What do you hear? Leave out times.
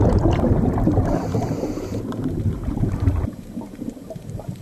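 Underwater recording.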